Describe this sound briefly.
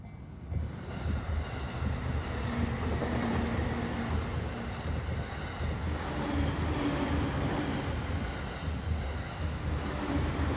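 A train passing close by across a railway level crossing.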